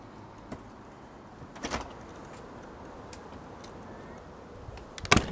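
Two short bursts of clattering knocks, the first about two seconds in and a louder one near the end, over a steady low background hum.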